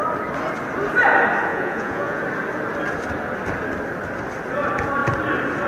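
Voices echoing in a sports hall: crowd chatter and shouting, with one louder shout about a second in.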